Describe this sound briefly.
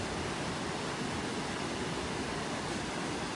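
River whitewater pouring over a rock ledge and churning below it: a loud, steady rush of water that holds even throughout.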